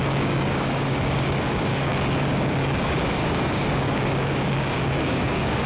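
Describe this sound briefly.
Motor and spinning propeller of a powered model glider heard from on board in flight: a loud steady drone with a constant low hum over rushing air noise.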